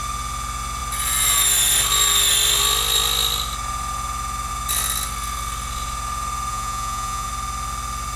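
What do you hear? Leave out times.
Silca Flash 008 key duplicator switching on and running with a steady motor whine while its cutter wheel cuts the last cut of a brass key, the carriage tracing a number-four space and depth key.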